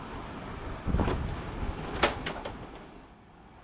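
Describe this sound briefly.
Plastic front grille of a Nissan Patrol Y62 being unclipped and lifted off.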